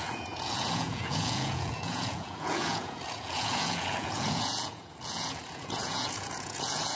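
Demolition derby cars' engines running and revving, their pitch rising and falling again and again over a steady rumble.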